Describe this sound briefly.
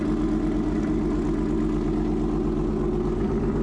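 A race car engine idling steadily: an even, pitched hum with a fast pulse, holding nearly the same speed throughout.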